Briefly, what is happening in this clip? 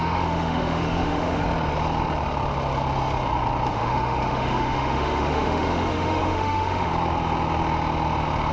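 Enduro dirt bike's engine running under way, heard from the rider's seat, its revs climbing sharply and dropping back several times as the throttle is opened and eased off.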